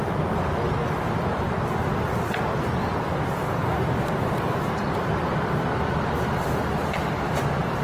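Two sharp clacks of training swords striking each other, the louder about two and a half seconds in and a smaller one about seven seconds in, over a steady background rumble.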